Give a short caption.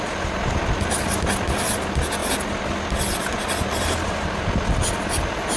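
A black pen drawing quick straight lines along a plastic ruler on paper: a steady run of short scratching strokes, with occasional low thumps.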